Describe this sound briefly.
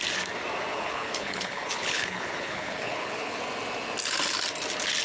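Shark Professional Lift-Away upright vacuum running steadily on a hard floor.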